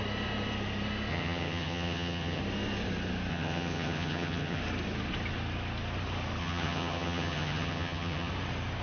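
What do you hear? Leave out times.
ATV engine running steadily under way, with water hissing and splashing up from the tyres while it crosses a shallow river.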